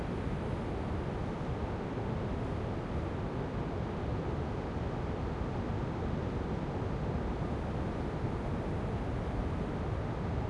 Oregon Coast Ocean
beach, coast, foley, noise, ocean, shore, textures